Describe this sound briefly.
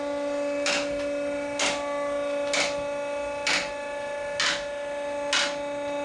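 Bishamon two-post car lift raising a car.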